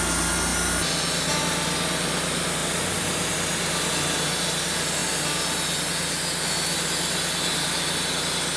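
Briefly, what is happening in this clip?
Wood-Mizer LT35 portable band sawmill running.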